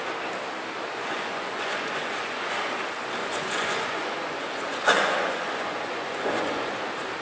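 Steady hiss of room noise in a hall, with one sharp knock about five seconds in.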